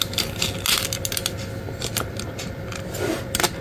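Plastic parts of an MFT F-03 SolarHalo transforming robot toy clicking as they are handled and folded, with one sharper click about half a second in.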